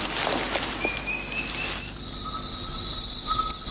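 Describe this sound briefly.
Rainforest insect chorus.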